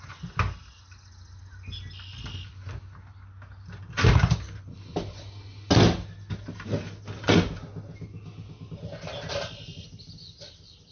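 Wire crimper and small tools being handled on a work table during wiring: scattered clicks and a few sharp knocks, the three loudest about four, five and a half and seven seconds in, over a low steady hum.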